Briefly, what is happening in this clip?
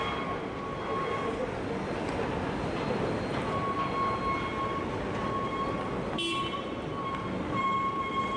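Busy city street traffic noise.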